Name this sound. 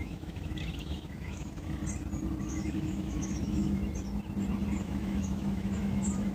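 bird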